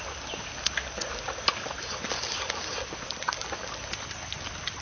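Steady high-pitched drone of insects, with scattered small clicks and ticks.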